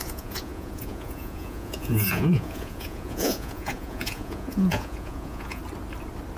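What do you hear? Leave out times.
Close-up eating sounds: chewing of glass-noodle papaya salad, with many small clicks of utensils against a stainless-steel tray.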